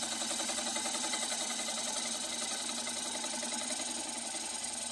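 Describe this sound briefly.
Gouge cutting California pepper wood on a spinning wood lathe: a steady, rough scraping as shavings come off the outside of the dish.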